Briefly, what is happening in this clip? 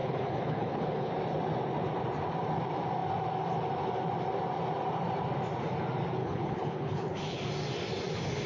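Bangalore metro train running, heard from inside the carriage: a steady rumble and hum.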